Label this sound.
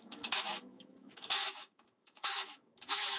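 cordless driver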